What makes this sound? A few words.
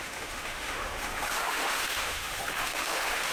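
sea waves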